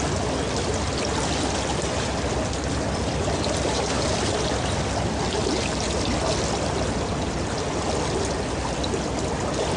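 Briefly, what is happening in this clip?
Steady wash of river water lapping and splashing at the shore, with a low rumble underneath.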